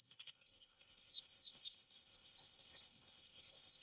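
White-eye (pleci) singing: a fast, unbroken run of high, sharply falling whistled notes, about five a second, stopping about four seconds in.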